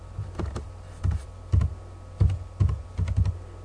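Typing on a computer keyboard: about ten uneven keystrokes over three seconds as a short word is typed.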